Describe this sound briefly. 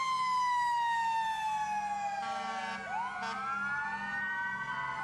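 Several fire truck sirens wailing at once, their pitches slowly rising and falling and crossing over each other as the trucks pass.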